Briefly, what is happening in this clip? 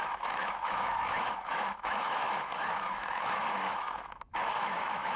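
Brushless electric motor and plastic gearbox of an RC snowmobile driving its track through soft snow: a loud, rough mechanical whir heard close up from a camera on the sled.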